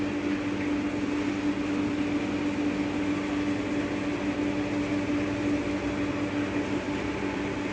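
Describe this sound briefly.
A steady electrical hum, like a fan or appliance motor running, holding several fixed tones without change.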